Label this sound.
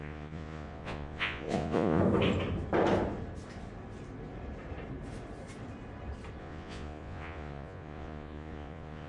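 pool balls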